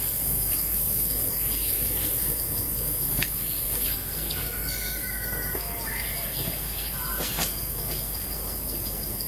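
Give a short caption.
Forest birds calling with short whistled phrases over a steady, high-pitched insect drone.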